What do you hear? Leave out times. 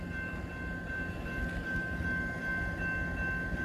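Grade-crossing warning bell ringing on and on over the low rumble of a BNSF GP60M-3 diesel locomotive drawing slowly closer.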